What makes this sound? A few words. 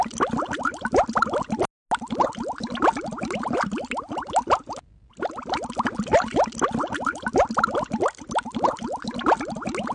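noise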